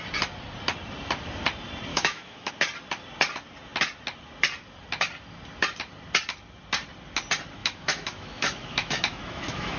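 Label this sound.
hammer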